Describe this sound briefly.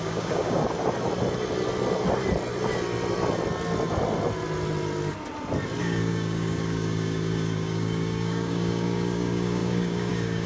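Honda Z50J Monkey's small air-cooled four-stroke single-cylinder engine running under way at a steady, nearly level pitch that drifts slowly up and down.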